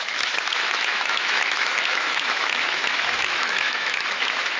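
Audience applauding: dense clapping that breaks out suddenly and keeps up steadily.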